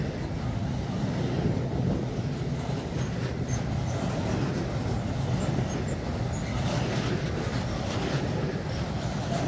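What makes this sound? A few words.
freight train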